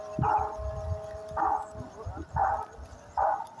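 Short animal calls repeating about once a second, moderately faint, with a faint steady tone under the first half.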